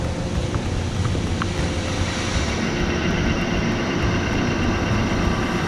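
Steady industrial machinery drone with a constant low hum. From about halfway, several steady whining tones join in, from a dynamic balancing machine spinning a ship's main engine auxiliary blower impeller on a test run.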